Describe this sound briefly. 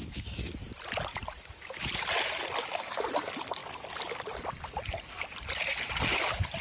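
A long-handled perforated metal sand scoop is pushed into wet sand under shallow river water and lifted, with water sloshing and splashing around it in irregular bursts. Low gusts of wind hit the microphone now and then.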